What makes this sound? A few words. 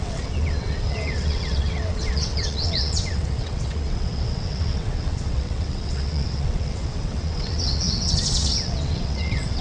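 birds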